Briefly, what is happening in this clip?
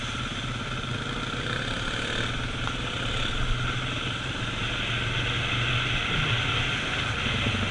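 KTM 690 enduro motorcycle's single-cylinder engine running steadily while riding a dirt trail, rising and easing a little with the throttle.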